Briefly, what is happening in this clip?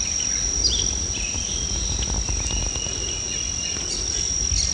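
A steady high-pitched insect drone from the marsh.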